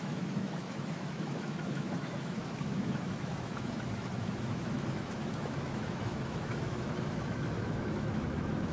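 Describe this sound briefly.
Steady, even hiss of falling rain.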